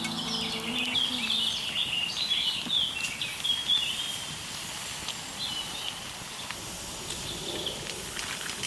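Small songbirds chirping and singing in woodland, with a strummed guitar tune ending about one and a half seconds in.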